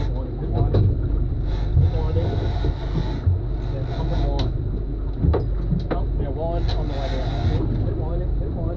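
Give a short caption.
Boat at sea with its engine running in a steady low rumble, wind and water around it, broken by repeated short bursts of high hiss and a few knocks from the deck.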